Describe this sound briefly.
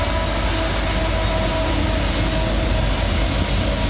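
Canadian Pacific freight train passing close by.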